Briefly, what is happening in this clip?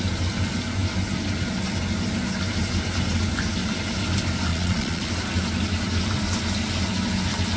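Small whole capelin deep-frying in hot oil in a cast-iron pan.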